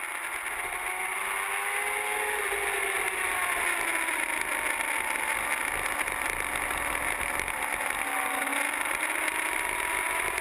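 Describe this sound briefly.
Motorcycle engine on track, heard through a camera mounted on the bike: its note rises and falls as the rider works the throttle through the corners, over steady wind and road hiss.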